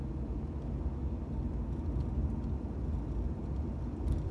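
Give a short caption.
Mitsubishi Debonair being driven, a steady low engine and road rumble.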